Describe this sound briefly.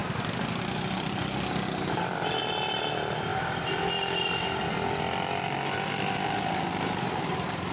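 Road traffic noise.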